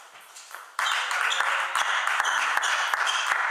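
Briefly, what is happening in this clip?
Table tennis rally: sharp knocks of the ball off bats and table, with shoe squeaks on the hall floor.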